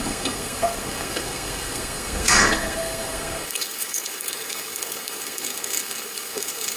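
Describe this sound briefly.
Metallic clicks and taps of a valve spring compressor and valve keepers as springs are refitted to a BMW M54B30 aluminium cylinder head.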